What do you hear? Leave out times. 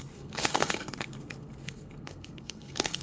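A trading-card pack wrapper being torn open and crinkled: scattered sharp crackles.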